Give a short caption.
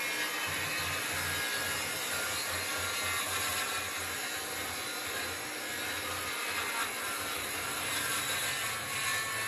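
Corded circular saw ripping lengthwise through a freshly milled softwood slab, cutting steadily under load. It is making 2x4s by a freehand cut along a traced line.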